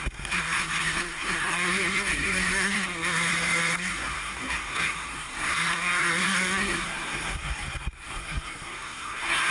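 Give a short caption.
Kawasaki 125 cc two-stroke motocross bike's engine heard on board under race riding, its pitch climbing hard through each gear and dropping back again and again as the throttle is worked and gears are changed.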